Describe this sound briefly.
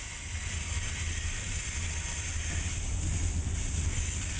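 Loaded open hopper cars of a rock freight train rolling past: a steady wheel-on-rail hiss over a low rumble, even and unbroken.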